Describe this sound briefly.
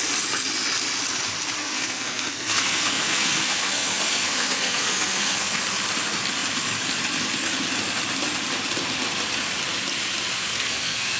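Model trains running on a layout: a steady whirring rattle of small motors and wheels on the track.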